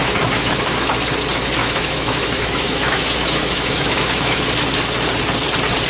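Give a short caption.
Flour-dredged chicken pieces shallow-frying in hot oil in a skillet on medium heat: a steady, even sizzle with scattered small crackles.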